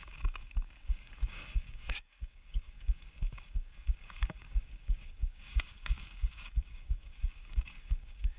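Rhythmic low thumping from a chest-mounted action camera on a cyclist riding a road bike, about three thumps half a second in time with the pedalling, over a light rush of wind. A single sharp click about one and a half seconds in.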